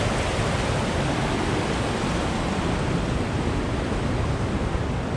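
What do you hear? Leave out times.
Loud, steady rush of white water from a waterfall or rapids.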